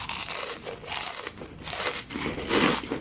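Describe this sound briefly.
Close-miked crunching of ridged potato chips. Dense, loud crunching of bites comes first.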